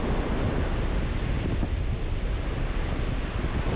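Strong sea wind buffeting the microphone in a steady low rumble, with surf washing in behind it.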